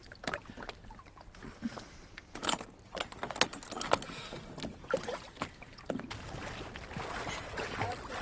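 Scattered light knocks and clinks as a wetsuited swimmer climbs up a sailboat's side past its rail and lifelines, over a low steady hiss. Faint voices come in near the end.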